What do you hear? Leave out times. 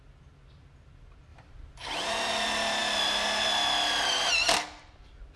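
Cordless drill running against an aluminum screen-enclosure frame.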